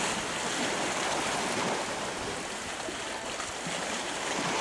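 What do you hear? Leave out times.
Lake waves washing against a boulder-armoured shoreline.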